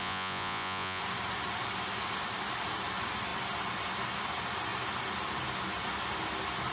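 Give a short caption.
Mabuhay Star electric kettle heating water toward the boil.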